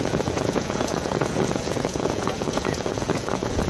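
Rain falling steadily: a dense, even patter of many drops.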